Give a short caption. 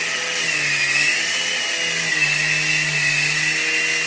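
Night Hunter mini RC helicopter in flight: its small electric motors and twin coaxial rotors give a steady high whine that rises and falls in pitch again and again.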